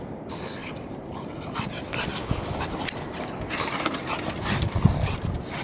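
Two pugs play-fighting: their breathing and dog noises mixed with scuffling, in irregular bursts that are loudest around three and a half and four and a half seconds in.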